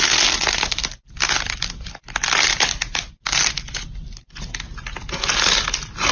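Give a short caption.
Marbled modelling clay cracking and crunching as hands squeeze and knead it.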